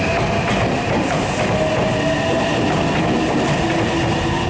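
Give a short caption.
Meitetsu 9100-series and 3150-series electric train pulling out: the traction motors' whine rises steadily in pitch as it accelerates, over the rumble of the cars rolling past.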